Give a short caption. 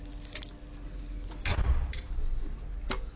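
Handling of an EDgun Leshiy 2 PCP air rifle: scattered metallic clicks and rattles as its parts are worked by hand.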